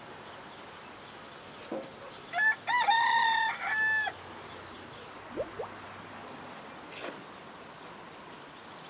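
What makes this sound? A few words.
rooster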